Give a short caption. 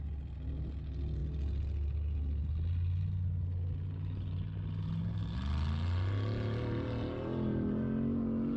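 Off-road vehicle engine at hard throttle, as at a mud bog run. It holds a low, steady note.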